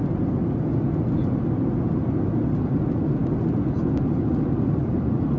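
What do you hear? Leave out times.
Steady, low cabin noise of a jet airliner in cruise flight: engine and airflow noise heard from inside the cabin beside the wing.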